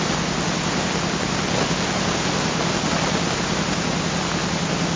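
Steady, even hiss with a low steady hum underneath and no distinct events: recording noise of old Video 8 camcorder footage.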